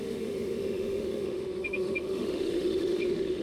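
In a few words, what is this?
RC model motor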